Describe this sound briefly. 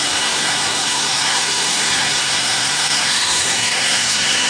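Braun hand-held hair dryer running steadily, a continuous rush of air over its motor hum.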